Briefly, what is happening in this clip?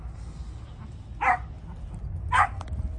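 Dogs barking in short, sharp barks.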